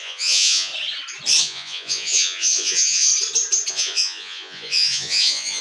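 A flock of caged budgerigars chirping and chattering: a dense, continuous high twittering of many birds at once.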